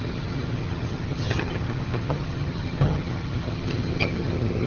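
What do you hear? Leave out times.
Engine idling steadily.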